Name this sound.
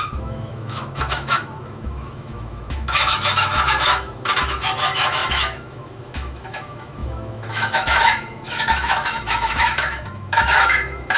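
metal file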